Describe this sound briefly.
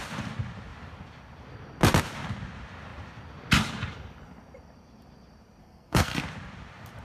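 Consumer aerial fireworks going off in quick succession.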